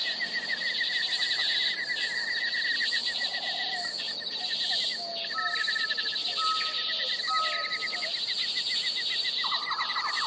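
Natural bush ambience: insects trilling without a break and birds calling. There are three short whistled notes around the middle and a rapid rattling call near the end.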